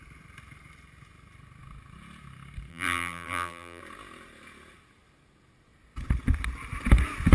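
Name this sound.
motorcycle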